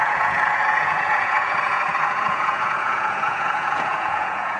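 OO gauge model train, a diesel locomotive with coaches, running along the track: a steady whir with a light rattle of wheels on rail, growing slightly quieter.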